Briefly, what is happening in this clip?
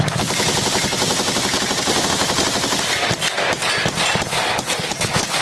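Rapid, overlapping gunfire from several guns firing at once on a range, with fast bursts of fully automatic fire mixed with single shots, the reports following each other closely and without a break.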